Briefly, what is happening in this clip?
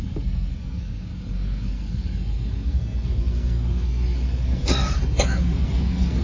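Car being driven, its engine and tyre noise a steady low rumble heard inside the cabin.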